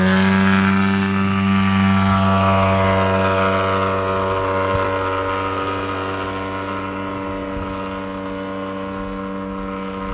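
Propeller engine of a radio-controlled model tow plane running at one steady pitch, slowly fading.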